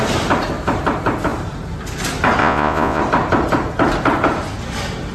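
Kitchen clatter: a fast, even run of short knocks, about seven a second, coming in two bursts in the second half over a steady background din.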